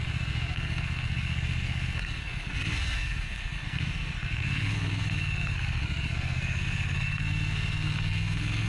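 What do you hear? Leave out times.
Triumph Thruxton RS's 1200cc parallel-twin engine and exhaust, heard from the rider's seat at town speeds, the engine note rising and falling with the throttle.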